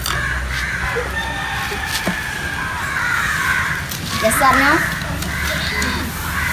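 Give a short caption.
Outdoor birds calling on and off.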